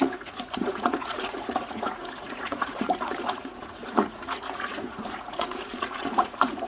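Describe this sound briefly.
Wooden spoon stirring dry malt extract into hot water in a large stainless steel brew kettle. Liquid sloshes and the spoon knocks and scrapes irregularly against the pot, easing off briefly a couple of times.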